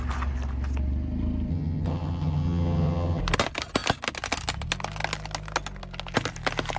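Car engine running low and steady as the tyre rolls slowly over objects: a few cracks as plastic jelly cups are crushed, then, from about three and a half seconds in, a quick run of snaps and crackles as a wall clock's plastic case and glass front break under the wheel.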